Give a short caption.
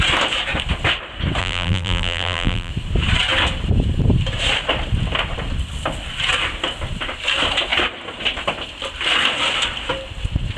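Coal being shovelled and tipped into a steam locomotive's bunker: a long run of irregular crunching and clattering scrapes.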